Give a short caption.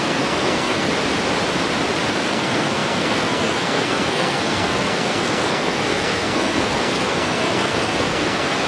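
Waterfall cascading over rock steps: a steady, loud rush of falling water with no change throughout.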